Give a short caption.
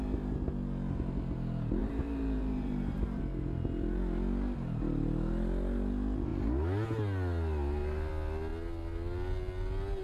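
Sport motorcycle engine running under way, its revs wavering up and down.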